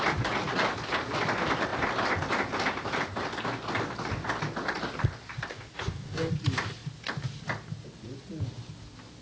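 Audience clapping, dense for about six seconds, then thinning out to a few scattered claps, with voices among them.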